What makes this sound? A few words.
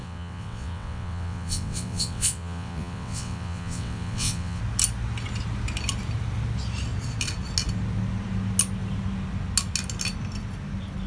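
tongs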